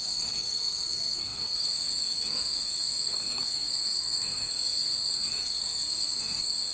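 A steady, high, unbroken cicada chorus, with faint tinkles of the hanging wind chimes now and then.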